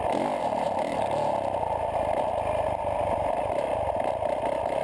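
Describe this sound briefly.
2012 Yamaha YZ450F's single-cylinder four-stroke engine running steadily while the dirt bike is ridden over a dirt track.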